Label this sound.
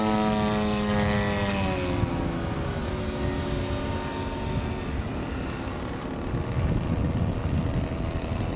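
model airplane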